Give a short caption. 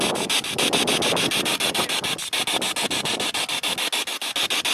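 Spirit box sweeping through radio stations.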